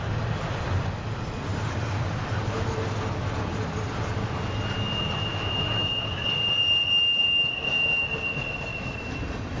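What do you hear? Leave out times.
Double-stack intermodal freight train's well cars rolling past on the rails, a steady rumble with wheel clatter.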